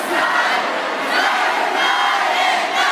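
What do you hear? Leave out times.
A large crowd shouting and cheering, many voices at once, loud and continuous.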